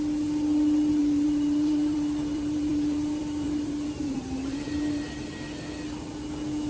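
Woodmaster 5-axis CNC router's spindle running at high speed and cutting a curved wooden chair back: a steady whine over the hiss of the cut, with a brief dip in pitch about halfway through as the cutter takes more load.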